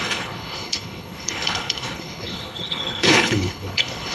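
Metal ladle knocking and scraping against a cooking pot while scooping gravy: a light click about a second in and a sharper knock near the end.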